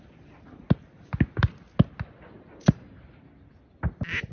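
A series of about ten irregular dull thumps and knocks, then in the last second a quick run of quacks.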